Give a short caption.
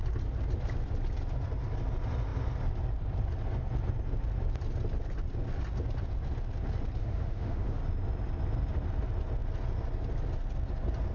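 Heavy truck cruising at highway speed, heard from inside the cab: a loud, steady, deep engine and road rumble.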